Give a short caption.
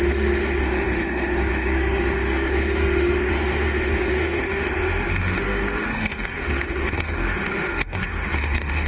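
Small single-cylinder four-stroke engines of two Honda 50cc dirt bikes, an XR50R and a CRF50, running under throttle on a dirt trail, their pitch rising and falling as the riders work the throttle. Wind rumbles on the helmet camera, with a few sharp knocks from bumps.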